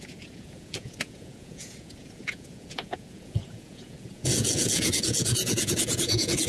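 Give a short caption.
Sharpening stone on the guide rod of a Hapstone R2 guided knife sharpener, rubbed rapidly back and forth along a clamped kitchen knife blade, sped up threefold.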